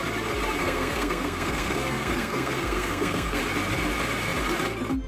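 Electric countertop blender running, blending a mango shake with a steady high whine; it stops abruptly near the end.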